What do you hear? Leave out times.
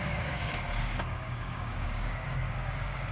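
Hydraulic excavator's diesel engine running steadily while it digs a trench, a constant low hum.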